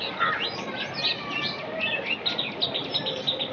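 Small birds chirping in the background, a quick run of short, high chirps throughout.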